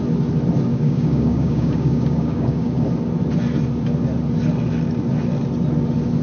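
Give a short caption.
Steady running noise heard inside an ICE high-speed train travelling at speed: an even low rumble from wheels and track, with a faint steady hum over it.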